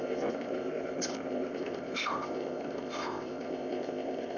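Egg and green onions frying in a pan with a steady hiss, while a spatula scrapes and knocks across the pan about once a second.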